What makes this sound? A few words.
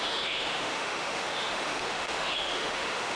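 bird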